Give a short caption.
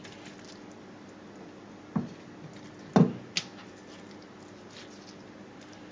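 Kitchen knife cutting and scraping wet raw tuna collar on a wooden cutting board, trimming away the blood meat.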